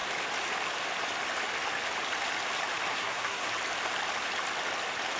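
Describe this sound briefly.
Steady rush of flowing water from a forest stream, even and unbroken.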